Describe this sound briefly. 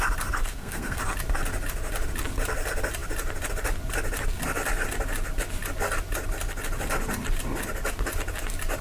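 Steel nib of a Leonardo Momento Magico fountain pen writing quickly on notebook paper: a continuous run of light, irregular scratching strokes. The nib is writing very wet and without skipping.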